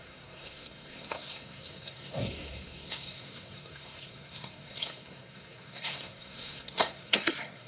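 Sugar poured from a plastic container into a stainless steel pot of milk, with light taps and clinks of container and pot scattered through, over a faint low steady hum.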